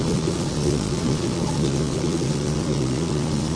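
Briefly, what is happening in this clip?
Steady electric hum of an aquarium pump, several low tones held constant under a soft hiss.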